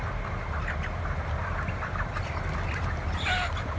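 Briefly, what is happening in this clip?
Dense, steady chatter of a large house of about 20,000 33-day-old broiler chickens, many overlapping peeps and clucks, over a steady low hum of ventilation fans.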